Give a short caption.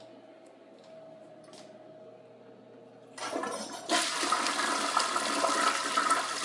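2002 Crane Plumbing Galaxy tank toilet flushing.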